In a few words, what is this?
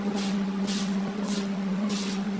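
hands rubbing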